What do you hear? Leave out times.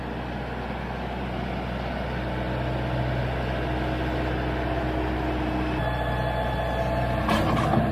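Branson tractor's diesel engine running steadily while its front loader bucket pushes dirt, the engine note shifting slightly as it works.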